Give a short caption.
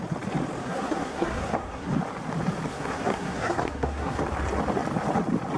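A vehicle driving slowly over a rocky dirt track, heard from its open window: wind buffeting the microphone in gusts of deep rumble, over a dense crackle of tyres rolling on loose stones.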